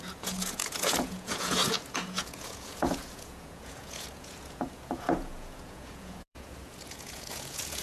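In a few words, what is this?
plastic wrap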